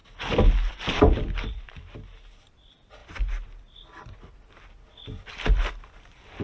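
Wooden roof poles being laid and shifted against each other on a log dugout roof: irregular wooden knocks and thuds, loudest about half a second in and again near the end, with footsteps on the logs.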